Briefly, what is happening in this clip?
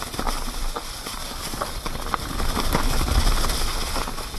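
Electric mountain bike rolling downhill over a trail thick with dry fallen leaves: tyres crackling and rustling through the leaves, with scattered rattling clicks and knocks from the bike over bumps and roots.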